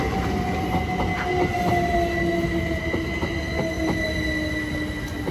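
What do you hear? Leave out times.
Class 387 electric multiple unit pulling into the platform and slowing to a stop, its traction motors whining down in pitch.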